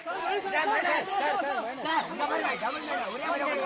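Several voices shouting and calling out at once, loud excited chatter that overlaps throughout.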